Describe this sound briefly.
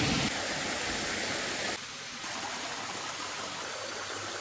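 Forest stream trickling and babbling.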